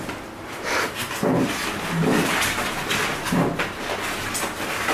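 Clear plastic wrapping rustling and styrofoam packing blocks scraping against a cardboard box as a printer is lifted out. It comes as a string of irregular rustles and scrapes.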